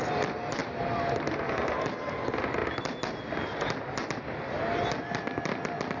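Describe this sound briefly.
Large aerial firework shells bursting in quick succession.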